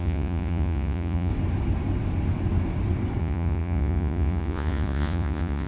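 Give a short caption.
Kawasaki M9 electric railcars standing at a station platform, giving a steady low hum and rumble.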